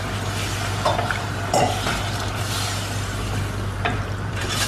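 Spiced citron and onion mixture sizzling in a pan as it is stirred, with a few light knocks of the spoon against the pan.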